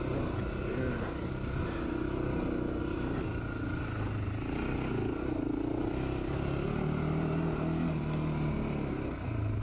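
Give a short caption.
Honda 400 sport quad's air-cooled single-cylinder four-stroke engine running under way on a sandy trail, its revs rising and falling as the rider works the throttle.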